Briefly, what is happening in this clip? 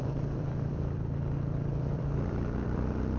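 Harley-Davidson Low Rider S V-twin running hard at highway speed through a TBR 2-into-1 exhaust that has not yet been tuned for, with wind rush over the microphone.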